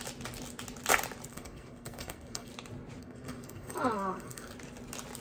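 Foil booster-pack wrapper crinkling and crackling as it is handled and torn open, with a sharper crackle about a second in. A brief sound sliding down in pitch comes about four seconds in.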